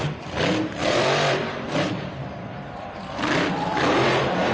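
Monster truck engine revving in repeated bursts, its pitch rising and falling with the throttle, with the loudest surges about half a second in, around two seconds in, and again near the end.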